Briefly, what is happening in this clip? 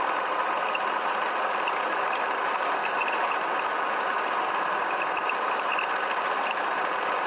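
Steady, dense mechanical rattling and clatter of a vehicle being driven across a rough dirt floor.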